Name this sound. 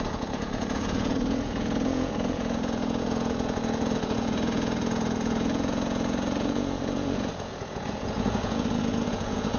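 dirt bike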